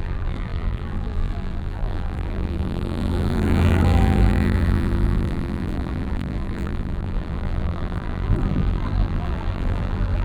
仁愛兒童公園, New Taipei City - in the Park
in the Park, Traffic sound, Child, sound of the birds, A group of old people are playing chess